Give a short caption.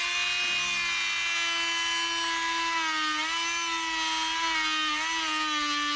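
Handheld electric power tool running at full speed with a steady high whine while cutting.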